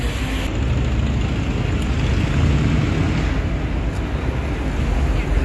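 Steady low rumble of city street traffic around a busy square.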